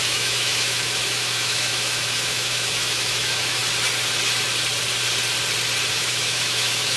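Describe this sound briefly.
Cubed steak sizzling as it fries in a little oil in a pan, stirred with a silicone spatula, over the steady hum of a kitchen fan.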